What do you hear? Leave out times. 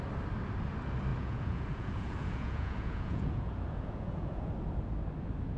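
Steady road and traffic noise with a motor vehicle's engine running.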